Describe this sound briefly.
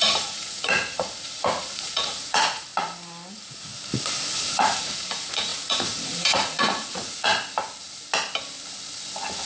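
Boiled chicken sizzling as it is sautéed in a metal pot on a gas stove, with a utensil repeatedly knocking and scraping against the pot as it is stirred.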